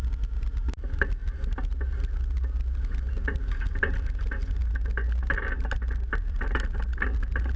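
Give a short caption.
Jeep engine running at low trail speed, heard as a heavy, steady low rumble, with scattered knocks and rattles as the vehicle rolls over rocks and ruts.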